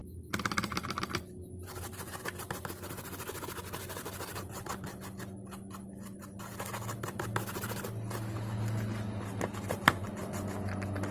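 Toothbrush bristles scrubbing a mobile phone circuit board, a fast, scratchy brushing in rapid strokes, with one sharp click about ten seconds in.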